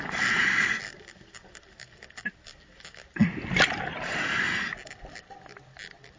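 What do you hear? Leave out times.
Scuba diver breathing through a regulator underwater.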